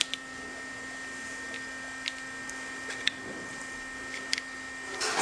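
Light metal clicks and clinks of Triumph Spitfire rocker-shaft parts (rocker arms, spacers, pedestal stand) being handled and fitted onto the rocker shaft. There are about six scattered clicks over a steady background hum, with a brief rustle near the end.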